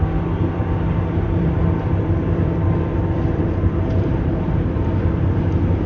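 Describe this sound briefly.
VL10U electric locomotive hauling a freight train as it pulls away and approaches.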